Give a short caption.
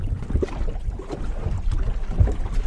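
Water splashing and sloshing around a snook held at the surface beside a boat hull, with a couple of louder splashes as the fish moves, and wind buffeting the microphone with a low rumble.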